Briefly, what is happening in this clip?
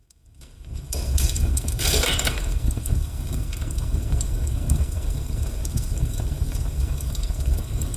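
Burning firewood crackling, with scattered small pops over a low steady rumble.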